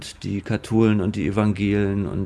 tann - ochsenbaeckerhaus
Produktion: Deutschlandradio Kultur/Norddeutscher Rundfunk 2009